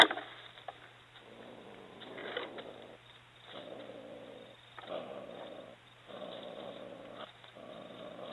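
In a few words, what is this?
opossum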